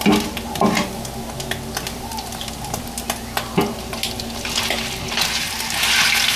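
A wooden spoon knocking and scraping against clay as ground beef is scooped from a clay bowl into a hot clay cazuela. The meat begins sizzling in the oil, which grows louder near the end.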